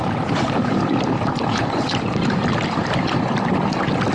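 Sea water sloshing against the side of a plastic fishing kayak, with many small splashes and knocks as a hand reaches into the water for a hooked cubera snapper lying beside the hull.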